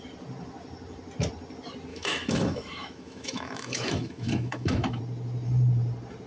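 Clicks and knocks of a car's seat and interior trim being handled, several sharp clicks coming close together in the middle. A low hum runs underneath and swells briefly about five and a half seconds in.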